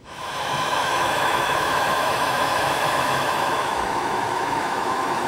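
Steady, even hiss with no distinct events, starting just after the start: background noise.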